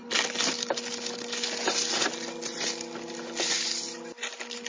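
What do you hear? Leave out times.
Parchment paper crinkling and rustling as it is peeled off freshly baked loaves of bread. Light clinks of metal loaf pans against a wire cooling rack are heard along with it.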